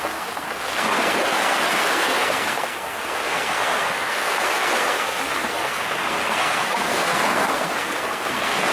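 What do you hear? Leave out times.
Small waves of the Baltic Sea washing onto a sandy beach.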